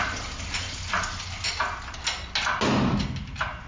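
Hydraulic engine hoist being worked, with a short rasping stroke about every half second to a second, and one loud clunk about two and a half seconds in.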